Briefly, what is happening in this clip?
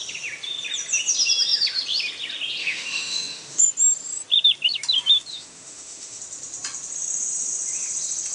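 Birds chirping and singing in repeated bursts of quick high calls, over a high steady hiss that comes and goes.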